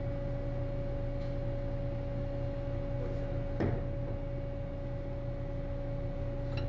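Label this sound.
arbor press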